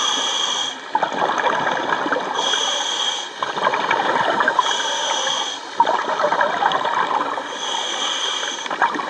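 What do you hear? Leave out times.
Scuba diver breathing through a regulator underwater.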